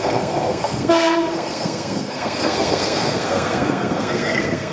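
Renfe Civia electric commuter train sounds one short horn blast about a second in, then runs close past with a steady rumble of wheels on rail.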